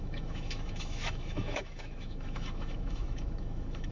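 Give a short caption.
Steady low rumble of a parked car's cabin with the car running.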